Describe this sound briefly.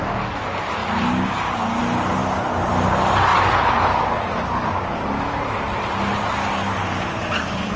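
Ford Crown Victoria Police Interceptor's 4.6-litre V8 revving up and down as the rear tyres spin and slide on wet pavement through continuous donuts.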